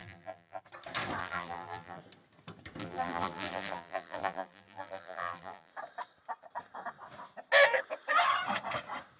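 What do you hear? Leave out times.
Roosters clucking and crowing in irregular bursts.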